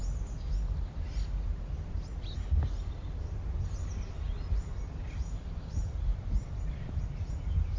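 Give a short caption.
Outdoor ambience.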